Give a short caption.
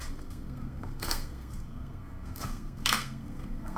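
Hands handling and opening a cardboard hockey-card pack box, with a few scattered sharp clicks and light rustles.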